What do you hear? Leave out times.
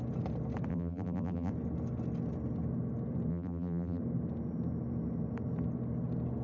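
Cabin noise inside a MAZ-251 intercity coach cruising at steady speed: a steady diesel engine drone under road noise, with occasional light clicks.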